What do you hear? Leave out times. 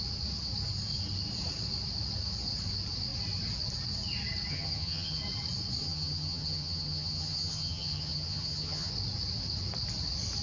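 Steady high-pitched drone of insects in the forest canopy, faint and unbroken, with a few short falling chirps scattered through it.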